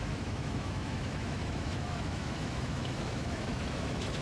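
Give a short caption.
Engines of classic cars rolling slowly past in a line, a steady low rumble with voices in the background.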